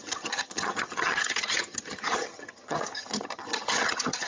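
Cardboard and clear plastic toy packaging crinkling and crackling in irregular bursts, with sharp ticks, as a toy figure is worked loose from its box insert.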